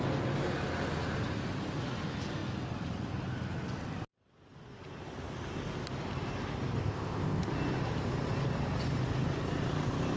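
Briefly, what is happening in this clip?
Steady outdoor background noise of road traffic.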